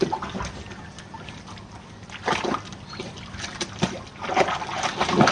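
A puppy splashing in shallow pond water: a few short, intermittent splashes and sloshes with quiet gaps, busiest near the end.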